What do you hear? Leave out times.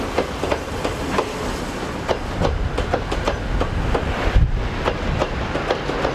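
Steam locomotive dressed as Thomas the Tank Engine running close past with its string of coaches: a loud passing-train rumble with wheels clattering over the rail joints.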